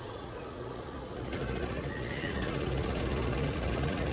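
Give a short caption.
Spin dryer of a FRIFER compact twin-tub washer spinning a load of four large wet towels.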